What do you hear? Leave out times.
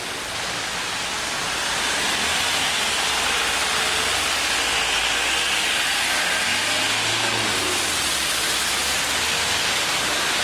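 Steady hiss of rain and tyres on a wet city road.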